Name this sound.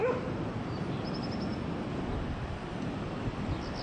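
dog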